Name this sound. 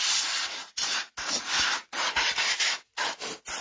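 air blow gun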